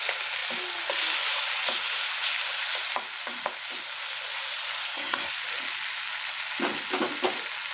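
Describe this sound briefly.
Chopped tomatoes, green chillies and ginger-garlic paste sizzling in hot oil in a non-stick frying pan, stirred with a wooden spatula that clicks and scrapes against the pan.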